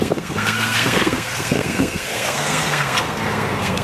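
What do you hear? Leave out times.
Bentley Continental GTC's W12 engine revving up and falling back again and again as the all-wheel-drive car spins and slides through snow on winter tyres, over a steady rush of tyres and snow.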